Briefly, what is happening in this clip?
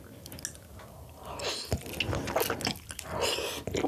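Close-miked wet chewing and biting of oysters, a dense run of small clicking mouth sounds with brief pauses.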